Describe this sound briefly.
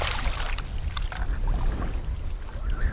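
Wind buffeting the microphone as a steady low rumble over the rush of a shallow stream.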